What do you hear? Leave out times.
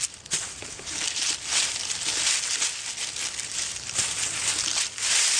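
Dry, tangled watermelon vines and leaves rustling and crackling as a watermelon is twisted free and the picker handles melons and steps through the patch. The noise is uneven, with many short crunches.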